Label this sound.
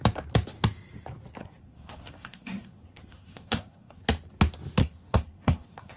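fidget toy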